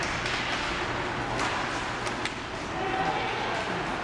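Ice hockey play in a rink: a few sharp clacks of sticks and puck, near the start and again around one and a half to two and a half seconds in, over skate blades on ice and spectators' voices echoing in the arena.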